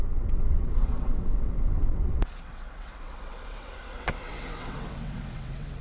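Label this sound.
car mirror impact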